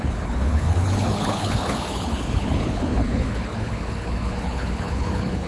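Road traffic going by: a steady rumble of vehicles.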